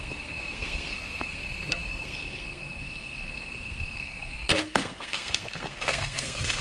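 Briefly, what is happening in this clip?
An insect sings one steady high note over low wind rumble.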